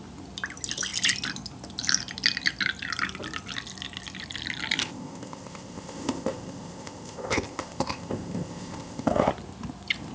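Drip coffee poured from a glass server into a ceramic mug: a splashing pour of about four seconds that thins out. A few light clicks and a knock follow, and near the end there is a soft bite into a slice of pressed cotton candy.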